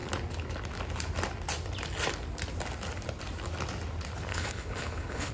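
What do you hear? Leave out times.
Gift packaging being unwrapped by hand.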